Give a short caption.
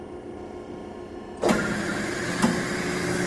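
Kasto SSB-A2-CNC-CC automatic vertical band saw starting with a clunk and running with a steady hum, broken by several more sharp clunks.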